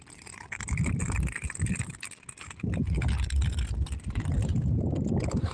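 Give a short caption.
Burning crop stubble crackling in a field, with wind gusting on the microphone in loud low rumbles several times.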